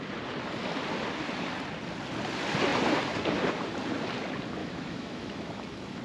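Sea surf breaking on the beach, a steady wash that swells to a peak about three seconds in and then eases back.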